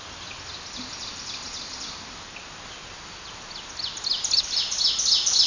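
A songbird singing: a short high trill about half a second in, then a louder run of quick repeated notes that builds over the last two seconds.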